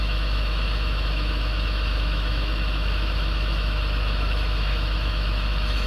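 Diesel engine of a Locatelli Grill 830 mobile crane running steadily while the crane holds a suspended precast concrete module.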